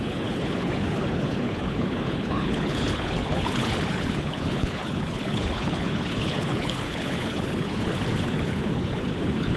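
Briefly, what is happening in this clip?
Steady rush of wind and sea water around a boat on the open ocean.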